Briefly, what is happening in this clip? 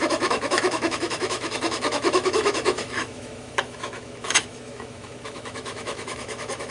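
Hand tool rubbing and scraping on an HO scale locomotive's white metal frame, in irregular strokes with a few sharp clicks between them, knocking down a casting bubble and removing paint so a ground screw will make good contact.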